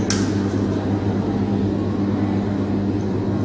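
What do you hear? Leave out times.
Steady low electrical hum of running lab equipment, with two sharp clicks.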